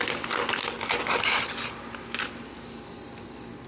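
Wax-paper wrapper of a 1988 Topps baseball card pack crinkling and tearing as it is opened and the cards are pulled out: a quick run of short rustles that dies away about halfway through.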